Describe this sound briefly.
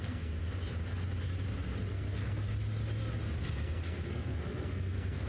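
Engine drone and running noise of a King Long XMQ6126G 12-metre city bus, heard from inside the cabin as the bus drives: a loud, steady low hum.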